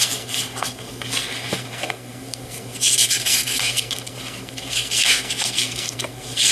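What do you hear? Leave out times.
Paper handling: pages of a Moleskine hardcover notebook and its folded paper booklet being turned and rustled.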